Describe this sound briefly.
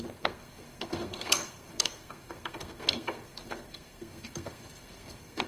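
Irregular small clicks and scrapes as a spin nut is turned by hand onto a screw, against the backing plate that holds a wind-screen panel to its bracket.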